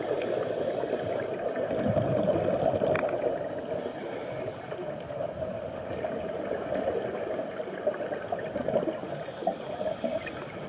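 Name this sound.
bubbles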